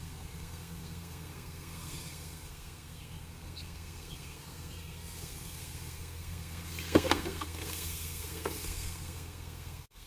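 An engine idling with a steady low hum, with a single sharp knock about seven seconds in. The hum briefly cuts out near the end.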